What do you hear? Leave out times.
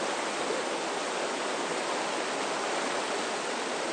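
Fast river rapids rushing over rocks: a steady, even rush of white water.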